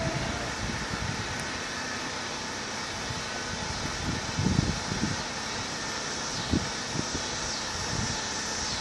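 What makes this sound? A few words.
ambience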